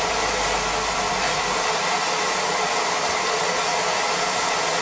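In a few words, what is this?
steam locomotive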